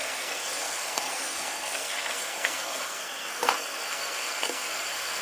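Hot air gun blowing a steady rush of air to heat a motherboard. A few light knocks come in the second half as the circuit board is handled and tilted.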